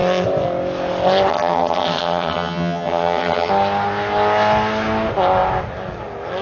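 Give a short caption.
Rally car engine approaching and passing, revving up and down through the gears.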